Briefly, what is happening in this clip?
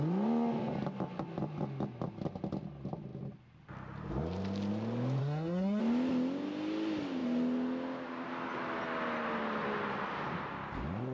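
BMW M140i's turbocharged 3.0-litre B58 straight-six, with an HJS 300-cell downpipe, Akrapovič slip-on and petrol particulate filter, revved repeatedly at standstill in Comfort mode. Quick throttle blips come first.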